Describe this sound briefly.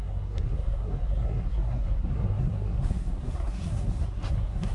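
Car driving slowly on an unpaved dirt road, heard from inside the cabin: a steady low rumble of engine and tyres.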